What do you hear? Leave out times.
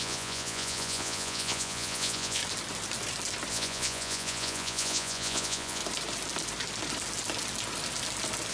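Steady rain falling on a wooden deck and the surrounding woods: a dense spatter of small drop hits with no let-up.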